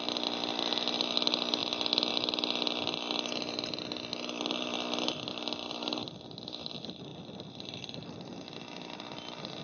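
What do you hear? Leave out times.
Radio-controlled twin-engined Mosquito scale model flying overhead, its motors and propellers giving a steady whine.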